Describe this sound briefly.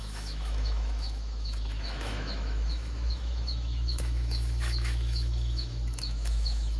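Leafy greens being picked by hand: stems snapping and leaves rustling in scattered sharp clicks, over a steady low rumble.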